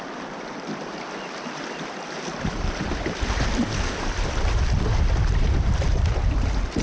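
Fast river current rushing around a kayak through choppy water, with wind buffeting the microphone from about two and a half seconds in, getting louder.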